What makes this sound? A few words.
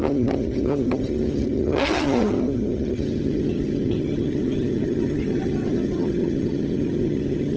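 motorcycle exhaust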